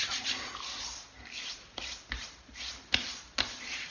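Hands rubbing pre-shave oil into stubble: faint skin-on-skin rubbing and swishing, with several short faint clicks from a little past the halfway point.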